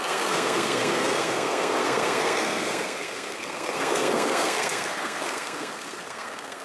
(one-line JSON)
{"title": "Ars-en-Ré, France - The sea on a jetty", "date": "2018-05-22 10:00:00", "description": "On a jetty, the beautiful waves during a time when the sea is going slowly to low tide.", "latitude": "46.19", "longitude": "-1.51", "timezone": "Europe/Paris"}